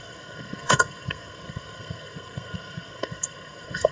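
A single computer mouse click about a second in, otherwise near silence.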